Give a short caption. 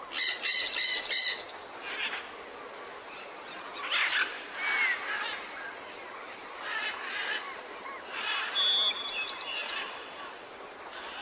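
Birds calling: scattered short chirps and brief whistled notes that curve up and down.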